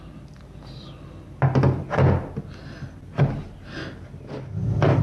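Screwdrivers being pressed back into a hard plastic case and the case handled: a few separate knocks and clunks, the loudest about two seconds in.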